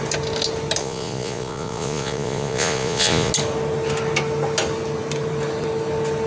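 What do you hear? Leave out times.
Ratchet wrench clicking in short, irregular runs as the throttle body's bolts are tightened, over a steady low hum.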